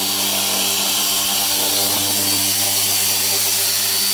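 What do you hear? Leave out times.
Makita random-orbit (eccentric) electric sander running with a steady motor hum while it sands a painted wooden sash window frame smooth.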